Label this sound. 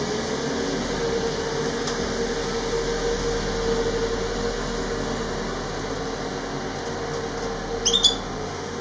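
finch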